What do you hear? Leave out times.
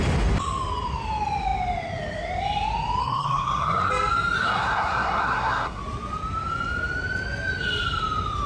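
Ambulance siren wailing.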